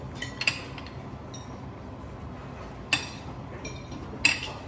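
A table knife clinking against dishes and tableware at a breakfast table: a handful of short, sharp clinks, the two loudest about three and four seconds in, over a low steady room hum.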